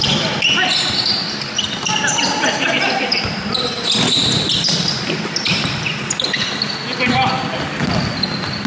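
A basketball being dribbled and bouncing on a wooden gym floor during a game, heard as scattered sharp bounces, with players' voices calling out in a large hall.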